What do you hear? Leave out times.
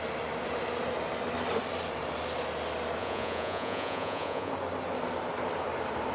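Zoomlion ZE210E crawler excavator's diesel engine running under load while it digs and swings wet mud, with scattered metallic clanks and knocks from the bucket and boom.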